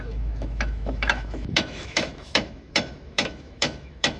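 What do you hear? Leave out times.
Metal tools knocking and clinking against the steering knuckle and suspension parts of a car's front wheel assembly during suspension repair work.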